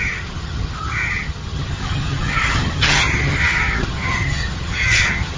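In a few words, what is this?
crow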